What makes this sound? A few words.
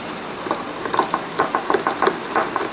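pencil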